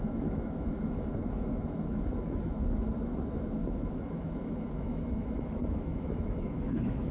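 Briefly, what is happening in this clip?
Steady low outdoor rumble with a faint hum, broken by a few soft bumps.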